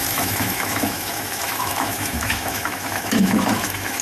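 Coated chicken drumsticks deep-frying in hot oil, a steady crackling sizzle. About three seconds in there is a short, louder clatter as a drumstick is lifted out of the oil with a slotted turner.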